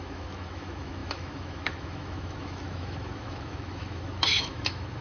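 Beaten curd poured onto leftover rice in a glass bowl and stirred in with a steel spoon: faint wet mixing with a few light clicks of the spoon against the glass, and a brief louder scrape about four and a half seconds in, over a steady low hum.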